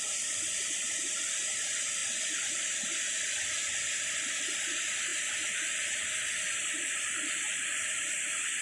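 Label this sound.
rushing water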